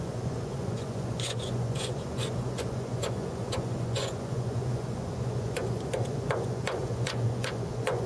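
Steel hand scraper chipping and scraping loose non-skid coating and paint off a corroded steel helideck: a run of sharp, irregular scratchy knocks, coming faster in the second half. The coating lifts off because the steel is corroding underneath it. A steady low hum runs underneath.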